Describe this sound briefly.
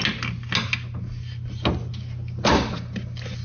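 Irregular metallic clinks, taps and scrapes as an iron 90-degree pipe elbow is turned onto a threaded 3/8-inch pipe nipple and gripped with a Swedish-pattern pipe wrench, over a steady low hum.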